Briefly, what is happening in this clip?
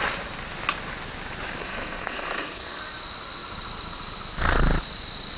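Steady high-pitched insect drone of the forest.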